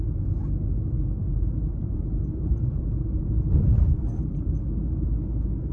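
Steady low road and engine rumble of a moving car, heard inside its cabin, with a brief louder swell about three and a half seconds in.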